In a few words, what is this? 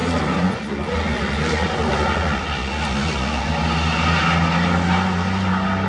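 truck engine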